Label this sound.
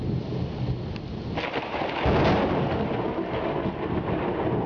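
thunderstorm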